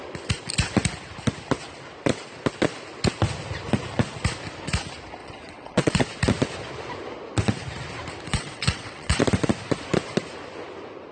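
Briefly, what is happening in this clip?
Fireworks display: aerial shells bursting in quick, irregular succession, bang after bang with crackle between.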